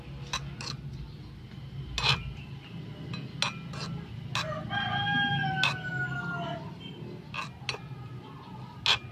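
Spatula scraping and knocking against a small metal wok as noodles and vegetables are stir-fried, with sharp knocks every second or two. About four and a half seconds in, a rooster crows once, a slightly falling call lasting about two seconds.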